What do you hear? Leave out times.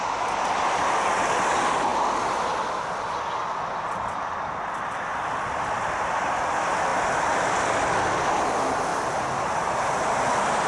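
Jet engine noise from a three-engined Dassault Falcon business jet coming in to land: a loud, steady rushing sound that swells and eases several times.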